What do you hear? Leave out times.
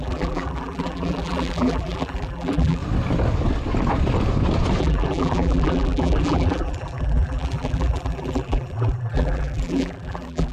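Mountain bike rolling down a rocky, leaf-covered trail: tyres running through dry leaves.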